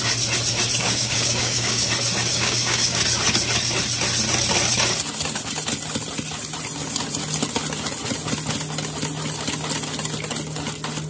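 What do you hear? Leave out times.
Wire whisk scraping quickly and continuously around a stainless steel mixing bowl, beating a thick, creamy sauce.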